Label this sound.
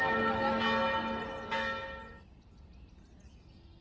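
church bell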